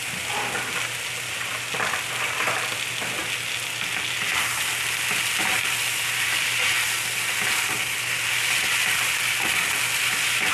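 Instant noodles and vegetables sizzling in a nonstick frying pan while being tossed with two wooden spatulas, which knock and scrape against the pan now and then. The sizzle grows louder about a third of the way in.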